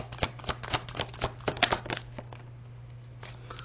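A deck of tarot cards shuffled by hand: a quick run of sharp card snaps and slaps for about two and a half seconds, then a few single taps near the end as a card is drawn and laid down. A steady low hum runs underneath.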